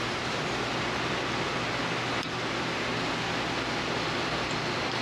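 Steady fan-like rushing noise with a low hum underneath, broken by a single sharp click about two seconds in.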